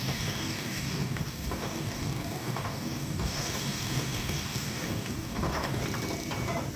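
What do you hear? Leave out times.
Automated fiber laser spot welding and assembly machine for cellphone connectors running on its cycle: a steady hiss of air and machinery.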